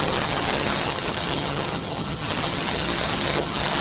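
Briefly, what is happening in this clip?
Wind rushing steadily over the microphone of an open-cockpit ultralight trike on final approach, with the trike's engine running beneath the wind.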